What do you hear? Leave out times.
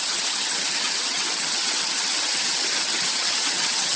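Waterfall pouring into a rocky pool: a steady, unbroken rush of falling water with a bright hiss.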